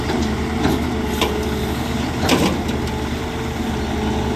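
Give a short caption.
Diesel engines of a JCB tracked excavator and waiting farm tractors running steadily as the excavator digs and loads soil into tractor trolleys, with scattered clunks and knocks.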